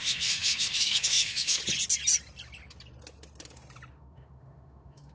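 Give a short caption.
A flock of budgerigars chattering, with many rapid chirps overlapping.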